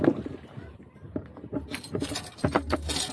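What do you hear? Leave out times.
Irregular knocks and thumps on a small fibreglass boat's hull as someone climbs aboard.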